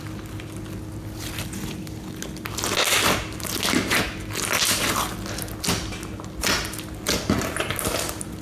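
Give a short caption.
Glittery slime mixed with floam beads being kneaded, squeezed and stretched by hand: irregular sharp pops and crinkly, crackling squishes in clusters.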